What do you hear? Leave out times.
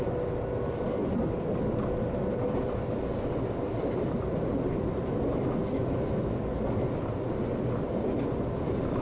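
Nankai 30000 series electric train running on curving mountain track, heard from inside the driver's cab: a steady rumble of wheels on rail with a running hum, and short high wheel squeals several times on the curves.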